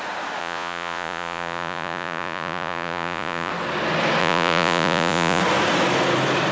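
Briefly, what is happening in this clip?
City street traffic.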